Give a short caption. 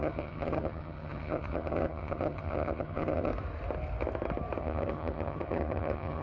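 A fireworks display, a dense, rapid crackle of pops and bangs that runs on without a break.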